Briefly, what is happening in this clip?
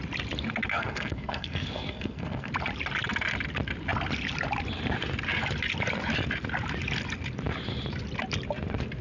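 Shallow seawater sloshing and splashing, with many small irregular splashes and trickles, as when wading or working through water at the shore.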